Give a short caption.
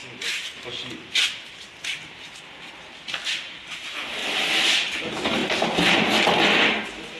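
Sheep bleating.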